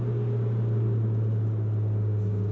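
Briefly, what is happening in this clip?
A 1997 Honda Civic's four-cylinder engine droning steadily inside the moving car, with road noise underneath. The pitch creeps up as it accelerates.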